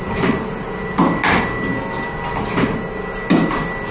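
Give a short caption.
Tennis ball hit back and forth with tennis rackets in a room, a string of sharp irregular strikes and bounces.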